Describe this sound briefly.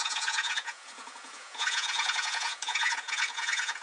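Hand file rasping along the edges of a fibreboard (MDF) plaque to round them over, in long runs of scraping strokes with a few short breaks.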